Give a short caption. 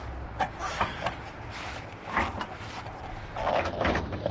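A handful of uneven metal knocks and clunks as a replacement condenser fan motor is handled and seated in its mounting bracket.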